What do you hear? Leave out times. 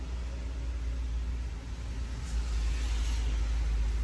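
Truck engine running with road noise while driving, heard from inside the cab as a steady low rumble.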